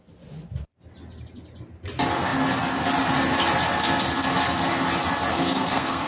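Kitchen faucet running hard into a stainless steel sink, starting suddenly about one and a half seconds in after a near-quiet start. The tap is open to bleed the house's water lines of pressure, with the well pump switched off.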